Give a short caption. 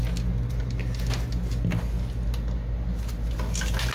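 A few light clicks and knocks of the plastic and metal parts of an inkjet printer's print-head carriage as it is handled.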